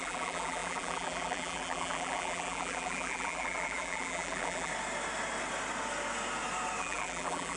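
Cosen R-250NC automatic horizontal bandsaw running through its auto cycle on a 50 mm cut: a steady mechanical running noise with a faint high tone that slowly falls in pitch partway through.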